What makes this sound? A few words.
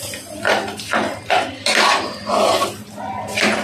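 ladle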